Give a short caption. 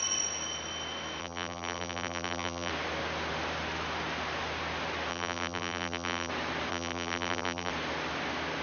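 Altar bell rung continuously at the elevation during the consecration of the Mass.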